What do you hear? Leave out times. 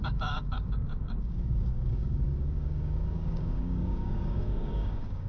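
Hyundai Tiburon's 2.7-litre V6 accelerating, heard from inside the cabin.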